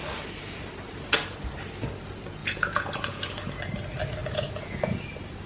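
Dark stout poured from a can into a pint glass, faint splashing and glugging as the glass fills. A single sharp click comes about a second in.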